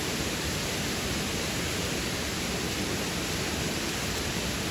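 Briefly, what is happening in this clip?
Steady rush of a large waterfall pouring down a broad rock face into the river pool below.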